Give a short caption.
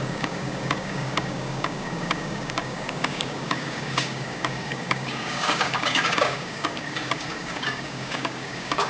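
Scattered light clicks and taps from a cat moving about on a wooden cat tree with sisal-wrapped posts.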